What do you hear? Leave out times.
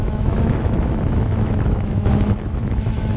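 A camera drone's electric motors and propellers buzzing steadily in flight, the pitch of the whine shifting slightly as it manoeuvres, with wind rushing over the microphone.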